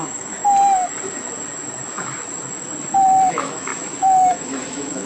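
Steady high-pitched insect trill, with three short whistle-like calls, each a clear level note dipping at the end.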